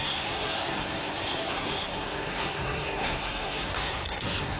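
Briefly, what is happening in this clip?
Steady rushing background noise.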